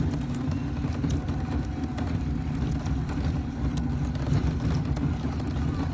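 A vehicle's engine running steadily with a low hum while it is being driven.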